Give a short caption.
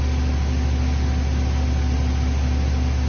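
Steady rush and hum of a 2004 Ford Freestar's electric radiator cooling fan running on high speed, with the V6 engine idling. Only the right-hand fan is turning: the left fan motor has failed.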